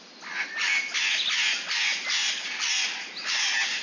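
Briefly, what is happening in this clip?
A sequence of animal calls.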